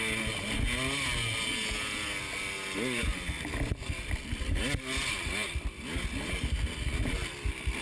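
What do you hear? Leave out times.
KTM 200 XC two-stroke dirt bike engine revving up and down again and again as it is ridden over rough trail, heard close through a helmet camera. Frequent thumps come from the bike jolting over rocks and roots.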